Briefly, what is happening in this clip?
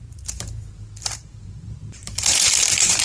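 Stickerless 3x3 speedcube being turned by hand.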